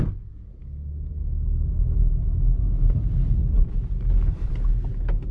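Car driving, a steady low road rumble, with a short sharp thump right at the start.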